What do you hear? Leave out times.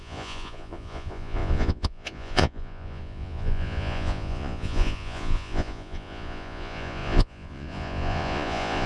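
Wind rushing over the microphone of a paraglider pilot's harness camera during a full stall.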